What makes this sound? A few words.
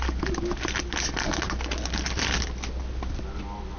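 booster pack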